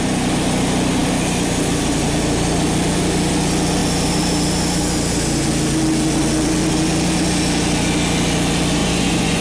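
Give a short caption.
Wood-Mizer portable bandsaw sawmill's engine running steadily, warming up before the first cut, its pitch shifting slightly a few times.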